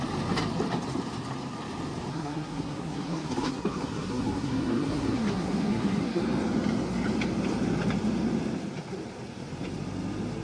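JCB backhoe loader's diesel engine running under load as the machine pushes through flowing floodwater. It is louder through the middle, with a few sharp knocks.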